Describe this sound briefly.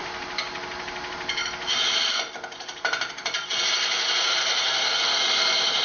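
Turning tool cutting a spinning hybrid orb of burl wood and cast Alumilite resin on a wood lathe: a steady scraping hiss of the cut over the lathe's running.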